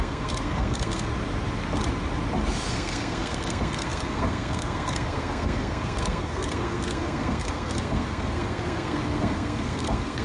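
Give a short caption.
Meitetsu 3150-series electric cars being towed slowly through a station on a delivery run.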